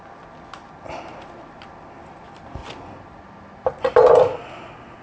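Kitchen knife cutting through a zucchini with a few faint crisp clicks, then a short rustle and tap on parchment paper as a slice is laid on the baking tray, about four seconds in.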